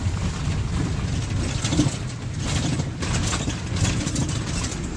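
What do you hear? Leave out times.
Heard from inside the cabin, a Plaxton Beaver 2 minibus's diesel engine drones steadily as it drives along, its pitch rising and falling with speed. A few sharp knocks from the bodywork come through at intervals.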